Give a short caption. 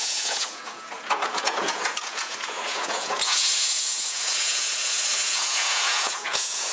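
Power tool cutting through a car body's sheet-metal floor, a loud high-pitched rushing noise in several long cuts with brief stops between them.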